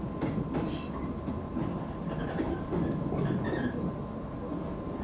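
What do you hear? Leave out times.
Train running slowly over jointed track and through points, heard from inside at the front of the train: a steady rumble with irregular knocks and clacks as the wheels cross rail joints and switches, and a thin steady hum underneath.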